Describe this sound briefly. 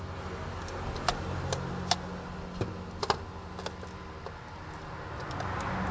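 Hands handling the wiring harness and connectors on a car's starter motor.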